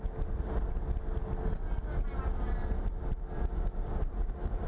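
Semi-truck driving at highway speed: a loud, steady low rumble of road and wind noise with an engine hum, broken by a few short knocks.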